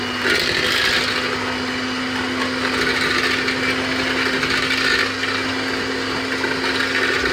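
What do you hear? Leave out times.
Electric hand mixer switched on.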